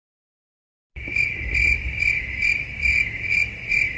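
Cricket chirping: a steady high chirp pulsing a little over twice a second, starting suddenly out of dead silence about a second in, over a faint low rumble.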